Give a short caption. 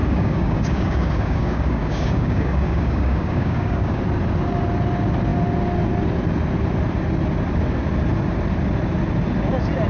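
Steady low rumble of a car ferry's engines as it comes alongside the dock.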